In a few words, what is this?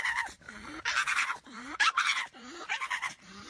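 dog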